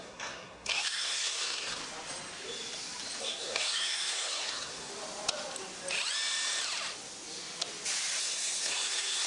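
Cordless power driver spinning the main bearing cap bolts loose on an EA888 engine block, in four short runs. Each run is a whine that rises as the motor spins up, holds, then falls away as the bolt comes free.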